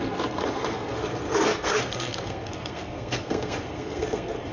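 Rustling and light clicks from a faux-leather handbag being handled and opened, with two short, louder rustles about one and a half to two seconds in.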